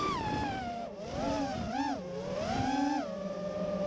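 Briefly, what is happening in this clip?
FPV racing quadcopter's brushless motors and propellers whining, the pitch swooping up and down over and over as the throttle is punched and eased.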